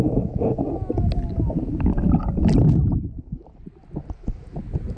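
Underwater sound picked up by a GoPro submerged in a swimming pool: a loud, muffled low rumble of water moving against the camera for about three seconds, then quieter, with scattered small clicks.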